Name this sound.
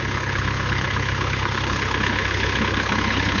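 tractor engine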